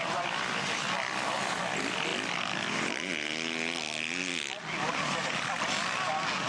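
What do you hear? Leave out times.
Motocross bikes' engines buzzing and revving as they race past, the pitch rising and falling with the throttle over a steady din.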